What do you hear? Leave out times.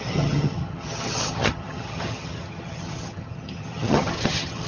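A small dog lying in a blanket, snorting and snuffling softly.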